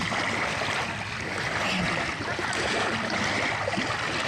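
Small lake waves lapping on a sandy shore, a steady wash of water with faint splashes.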